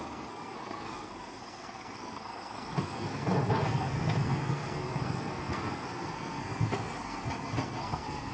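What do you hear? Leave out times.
Heavy truck engine running steadily.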